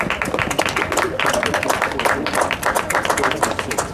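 Spectators clapping: a small group's quick, separate claps, thinning out near the end.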